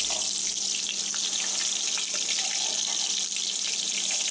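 Ladyfish patties frying in a skillet of hot oil: a steady sizzling hiss with scattered crackles, cutting off abruptly near the end.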